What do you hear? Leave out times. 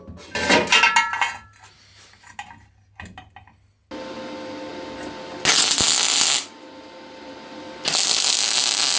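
Steel tools and parts handled and clanking on a steel welding table, with scattered clicks.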